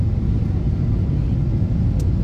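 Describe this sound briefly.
Steady low rumble inside the cabin of a Boeing 777-200ER on final approach, from its engines and the rushing air, heard from a seat beside the wing with flaps extended.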